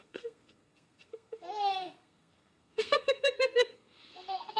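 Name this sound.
laughter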